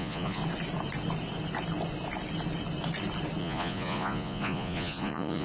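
A spatula stirring thick khichuri in a cast metal kadai, making irregular light clicks and scrapes against the pot over a faint steady hum.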